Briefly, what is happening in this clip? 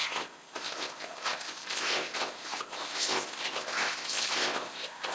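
Plastic packaging bag crinkling and rustling as it is handled and pulled off a computer monitor, with polystyrene packing pieces knocked about.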